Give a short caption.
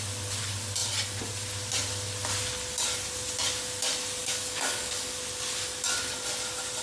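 Diced pork sizzling in an aluminium wok as it is browned.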